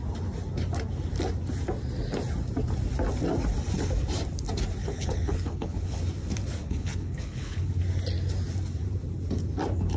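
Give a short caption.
Pygmy goat's hooves and a child's shoes tapping and scuffing on wooden deck boards as the goat is walked and set up on a lead: scattered irregular clicks and knocks over a steady low rumble.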